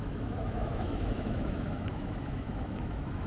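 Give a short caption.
Road traffic on a wet city boulevard: cars and trucks passing steadily, with a constant low rumble and tyre hiss.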